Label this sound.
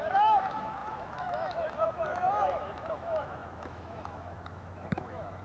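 shouting voices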